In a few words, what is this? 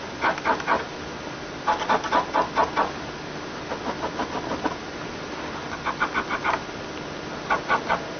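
pencil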